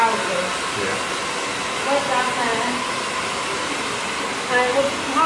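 Cordless electric hair clippers running steadily as they trim a short beard down to a number one.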